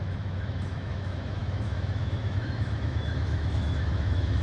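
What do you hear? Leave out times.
A GE C44-9W (Dash 9) diesel-electric locomotive approaching at the head of a grain train, its low engine rumble growing gradually louder as it nears.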